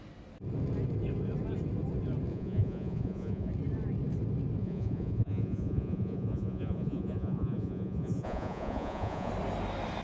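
Airliner cabin noise in flight: a loud, steady low rumble of jet engines and airflow heard from inside the cabin. Near the end it cuts abruptly to broader city street noise.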